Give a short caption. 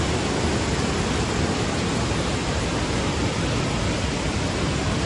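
Waterfall on the Krka River, white water pouring over rocky ledges in a steady, even rush.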